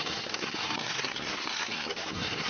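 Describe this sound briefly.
Many firecrackers going off at once: a dense, unbroken crackle of countless small bangs at a steady loud level.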